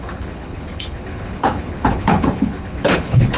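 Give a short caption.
Clicks and knocks of plastic maple sap taps and tubing fittings being handled and pressed together: a few sharp clicks.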